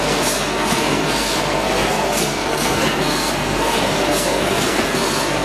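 Twin-head auger powder filling machine and can conveyor running: steady machine noise with a faint regular tick about twice a second as the cans are filled.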